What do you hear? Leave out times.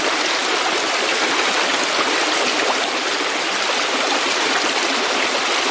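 Steady rushing of flowing stream water, an even hiss with no separate splashes or other sounds standing out.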